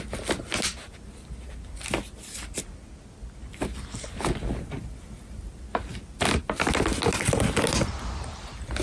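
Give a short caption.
Plastic treat pouch crinkling and rustling as a cat paws and bites at it, in irregular bursts with quieter gaps between.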